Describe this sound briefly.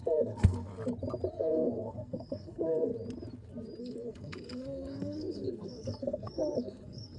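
Pigeon squabs begging while an adult pigeon feeds them beak-to-beak.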